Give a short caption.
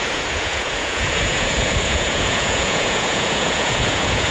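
Small waves breaking and washing up a sandy shore.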